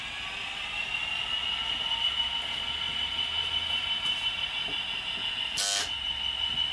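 The DCC sound decoder in a Bachmann OO-scale Class 66 model locomotive plays through its small onboard speaker. The recorded diesel engine and turbo whine rise in pitch as the model pulls away, then hold steady. A short horn blast, the loudest sound, comes about six seconds in.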